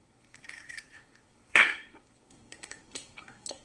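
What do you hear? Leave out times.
Kitchen knocks and clinks on glass as eggs are cracked against a glass jug.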